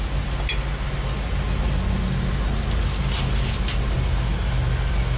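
A steady low rumble with a hum. Over it come a few light clicks and taps as fish fillets are handled in an aluminium foil pan of breading.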